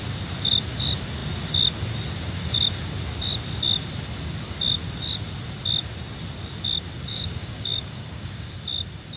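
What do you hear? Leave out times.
Crickets chirping.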